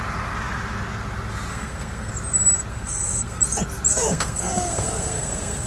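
Dog whining as it watches horses, a few short whines that slide up and down in pitch about four seconds in, over the steady low rumble of the truck's running engine.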